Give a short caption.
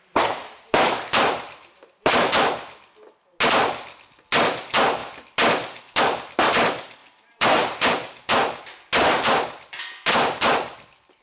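Two semi-automatic pistols, a Beretta PX4 Storm and a Smith & Wesson 1911, firing side by side: a long string of sharp shots at an uneven pace, sometimes overlapping, each with a brief ringing tail.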